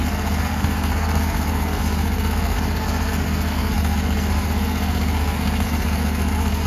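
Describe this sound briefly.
Engine on the cutting head of a Norwood HD38 portable bandsaw mill running at a steady idle.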